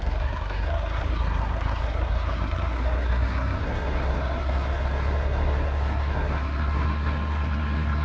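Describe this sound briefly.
Diesel engine of a Desta 3-tonne off-road forklift running as the forklift drives.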